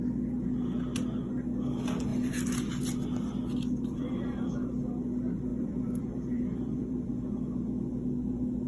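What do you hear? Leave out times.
Steady low hum with a constant tone.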